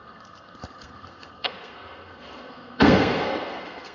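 The Jeep Wrangler's rear swing-gate is slammed shut: a faint latch click about one and a half seconds in, then at three seconds one loud bang that rings off over about a second.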